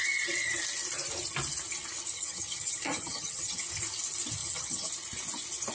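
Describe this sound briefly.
Rolled maida-dough snack deep-frying in hot oil: a steady sizzle full of fine crackles.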